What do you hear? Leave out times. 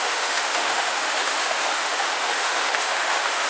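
Steady rain falling: an even hiss with many scattered sharp ticks of individual drops striking.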